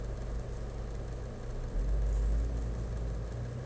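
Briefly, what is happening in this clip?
Steady low mechanical hum, like an engine idling, with a few faint small clicks.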